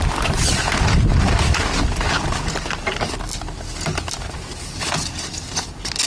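Furled sailcloth rustling and crinkling in the hands as a sail tie is wrapped around the sail bundle and pulled snug, in short irregular strokes with one louder rustle near the end.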